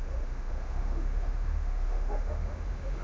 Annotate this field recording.
I recorded this with a not so good Edirol from University. Car sounds, people talking, airplanes passing by and other sounds. It was a Saturday afternoon.